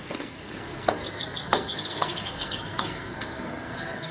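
Small birds twittering, with quick repeated high chirps and a few light clicks in between.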